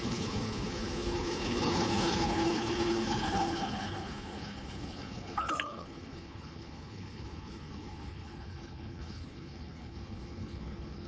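Newag Impuls 45WEa electric multiple unit running slowly past, its traction drive whining in several tones that fall steadily in pitch as the train slows, over the rumble of the wheels. A short, sharp double beep sounds about halfway through.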